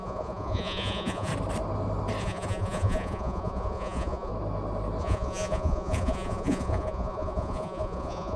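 Light scratching and scraping of a kitten's paws and claws on a foam play mat as it bats at a finger, over a steady machine hum, with one sharp click about six and a half seconds in.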